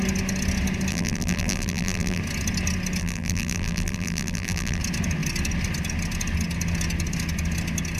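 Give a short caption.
Sonex light aircraft rolling along the runway, heard from a camera under the wing: a continuous engine and wind rumble with a drone that slowly falls in pitch.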